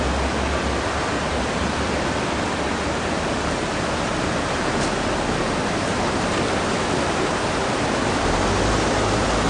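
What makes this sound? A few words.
ambient noise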